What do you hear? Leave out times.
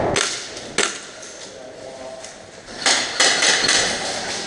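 Airsoft gunfire.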